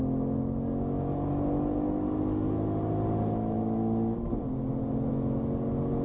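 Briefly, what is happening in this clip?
Alfa Romeo 156's Busso V6 engine heard from inside the cabin under hard driving.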